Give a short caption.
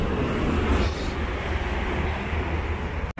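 City street traffic noise: a steady low rumble of cars on the road beside the sidewalk.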